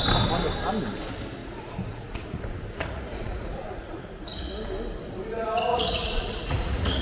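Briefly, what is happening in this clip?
Handball game sound in a sports hall.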